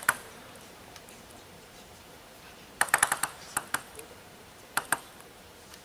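Table tennis ball clicking sharply off the table and bat, mostly in pairs a fraction of a second apart, with a quick run of rapid bounces about halfway through.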